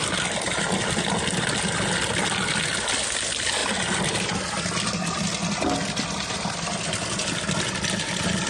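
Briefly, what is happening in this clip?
A stream of water pouring and splashing steadily into a plastic cooler as chopped venison ribs are rinsed in it by hand.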